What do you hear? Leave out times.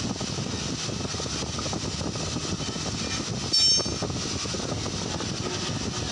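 Steady low rumbling noise of a machine's fan running without a break.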